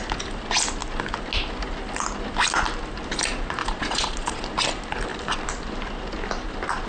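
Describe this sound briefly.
Metal spatula stirring thick black plastisol ink in a plastic tub: quiet, irregular sticky clicks and scrapes of the blade working through the ink and against the tub wall.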